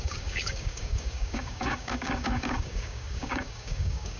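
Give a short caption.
Hands sloshing a clump of red ants in a plastic bucket of water.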